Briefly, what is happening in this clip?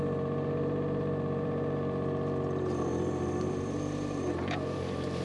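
Kubota KX41-3V mini excavator's three-cylinder diesel engine running steadily, its note dipping and recovering as the hydraulics take load while the arm digs and swings. A few sharp knocks stand out over it.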